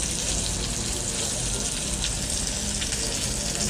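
Salmon fillet frying in hot oil in a pan: a steady sizzle with a few small crackles.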